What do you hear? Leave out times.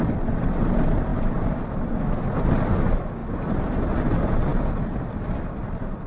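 Twin-engine jet airliner's engines rumbling loudly as it rolls down the runway, the noise swelling and easing in gusts of strong wind.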